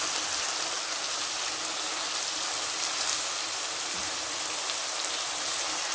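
Chicken pieces sizzling in hot oil with onion, ginger-garlic and green chilli paste while being stirred with a spatula, a steady even hiss with a few faint crackles, the browning (bhuna) stage of a chicken karahi.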